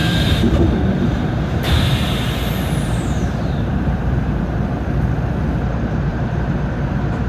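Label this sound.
electric train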